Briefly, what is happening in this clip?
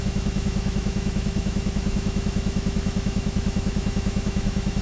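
8mm film projector running: a steady mechanical hum with a fast, even clatter and a constant low tone, unchanging throughout.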